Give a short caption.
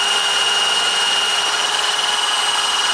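Bosch Bulldog Extreme SDS rotary hammer spinning a Brasscraft inside pipe cutter inside a 3-inch PVC pipe, a steady motor whine as the cutter works at the pipe wall.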